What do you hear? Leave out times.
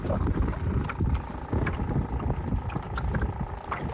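Wind rumbling on the microphone and water lapping around a small boat, with a few light knocks.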